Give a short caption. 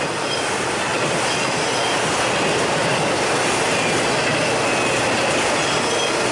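Air horn of a Norfolk Southern SD70M-2 diesel locomotive sounding three blasts for a grade crossing.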